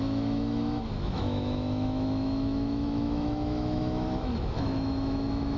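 CFMOTO 800 MT's parallel-twin engine accelerating hard, its pitch climbing through each gear, with two upshifts, about half a second in and about four seconds in.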